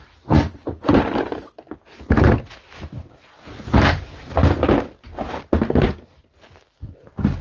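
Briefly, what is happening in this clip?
Board game boxes being pulled out and knocked together, a string of irregular thuds and knocks.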